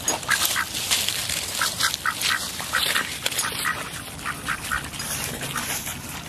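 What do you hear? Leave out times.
Pet duck quacking in many short repeated calls, with dry leaves crunching underfoot.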